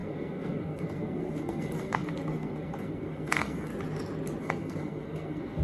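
A person chewing a crunchy sweet snack with the mouth closed, with a few sharp crunches about two seconds in and a louder one midway, over a steady low background hum.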